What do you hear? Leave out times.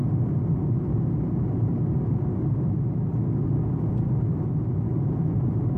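Steady rumble of airliner cabin noise in flight: engine and airflow noise heard from inside the cabin beside the wing.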